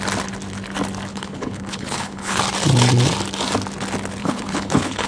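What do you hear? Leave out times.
Clear plastic packaging bags crinkling as small bagged tools are handled and packed into a hard plastic case, a dense run of quick crackles.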